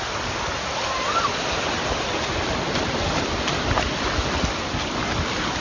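Gulf of Mexico surf washing onto the beach as a steady hiss, with wind buffeting the microphone.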